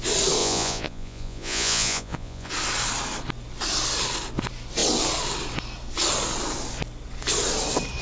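Chalk stroking across a blackboard, played in reverse: a series of scratchy sweeps about one a second, each swelling up and ending in a sharp tap where the chalk meets the board.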